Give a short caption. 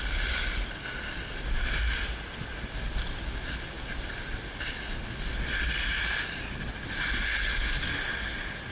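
Skis hissing and scraping over packed snow through a series of turns.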